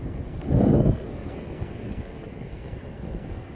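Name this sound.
wind noise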